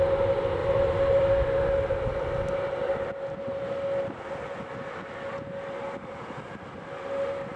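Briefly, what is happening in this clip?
Airbus A320neo (A320-271N) with Pratt & Whitney PW1100G geared turbofans rolling out on the runway after landing: a steady engine whine over a low rumble.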